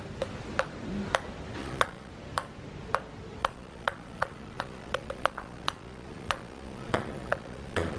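Table tennis rally: the ball clicking sharply off the paddles and the table, about two hits a second at an uneven pace.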